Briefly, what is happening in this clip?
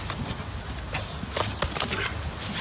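Several sharp slaps and thuds of MMA-glove strikes and bodies colliding during a stand-up exchange and clinch.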